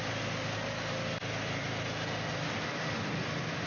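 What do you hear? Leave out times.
Kawasaki FH491V 17 hp V-twin mower engine running at a steady idle, its level even throughout.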